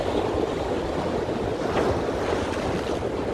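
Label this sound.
waves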